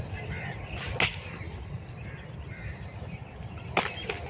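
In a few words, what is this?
birds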